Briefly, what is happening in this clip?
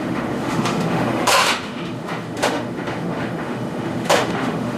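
Irregular clicks and knocks of pliers and plastic push-pin clips against the thin sheet-metal back panel of an opened LCD TV, as the pin tabs are squeezed to free the old LED backlight strips. A steady low hum runs underneath.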